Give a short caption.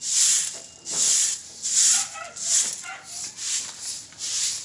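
Short hand broom sweeping a paved street.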